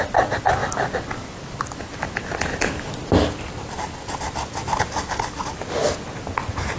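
Felt-tip pen scratching faintly in short strokes as it marks around a worn Shimano SPD-SL cleat on a road-shoe sole, recording the cleat's position, with a light knock about three and a half seconds in.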